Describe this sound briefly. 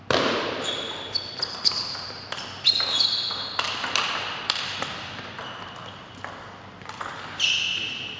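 Table tennis rally.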